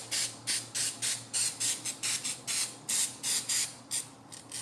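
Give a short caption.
Aerosol can of Citristrip paint stripper spraying.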